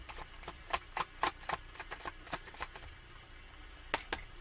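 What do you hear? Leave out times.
A deck of tarot cards being shuffled by hand.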